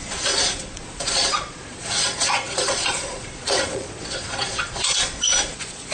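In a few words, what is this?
belt grinder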